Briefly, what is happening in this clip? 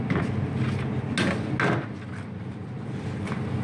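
Three knocks, the last the loudest, as a tart is lifted out of its fluted metal tart tin and set on a cake board, over a steady low hum.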